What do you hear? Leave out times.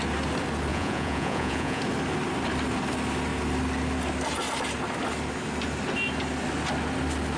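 John Deere backhoe loader's diesel engine running steadily as its bucket digs out broken concrete curb and soil, with scattered knocks and scrapes from the bucket and rubble.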